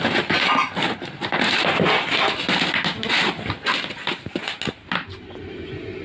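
Plastic jar being handled at its screw lid, the thin plastic crinkling and clicking in a run of sharp crackles that stop about five seconds in, followed by a faint steady hum.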